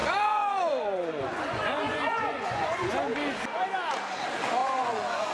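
Spectators at an ice hockey rink shouting and calling out over one another, with a long rising-then-falling yell about half a second in.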